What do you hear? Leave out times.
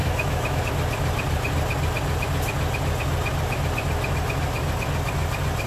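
Diesel engine of a Japanese decorated art truck (dekotora) fitted with a split exhaust manifold (mani-wari), running at a steady idle with a rhythmic exhaust rap.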